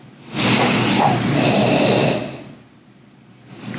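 A long sniff through the nose at a glass of beer, smelling its aroma. It starts about half a second in and lasts about two seconds.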